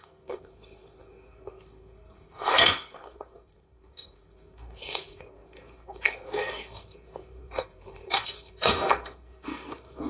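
Close-up mouth sounds of someone chewing a forkful of ham, mixed with a few sharp clinks of a metal fork against a ceramic bowl. The loudest clink comes about two and a half seconds in, and two more come near the end.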